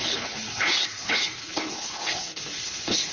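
Metal spatula repeatedly scraping and knocking across a large shallow metal pan while diced carrots sizzle in hot oil, being stir-fried.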